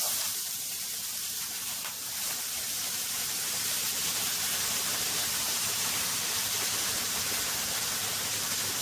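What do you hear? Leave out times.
Chopped nappa cabbage sizzling in hot oil in a frying pan, just tipped in onto browned garlic: a steady hiss that slowly fades, with a few light clicks.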